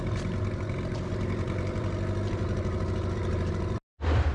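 Motorboat engine running steadily at an even speed. Near the end it cuts off abruptly and a different noisy rush takes over.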